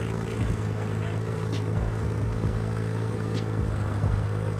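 A car engine running steadily at low revs, its pitch and loudness holding even throughout.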